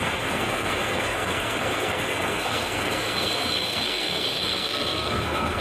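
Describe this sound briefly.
Metal lathe running while its cutting tool turns down a steel shaft: a steady machining noise with a faint high whine.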